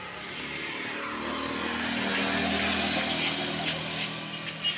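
A motor scooter driving past on the road. Its engine grows louder to a peak about halfway through, then fades as it moves away.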